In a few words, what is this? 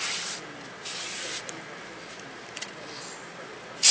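spray can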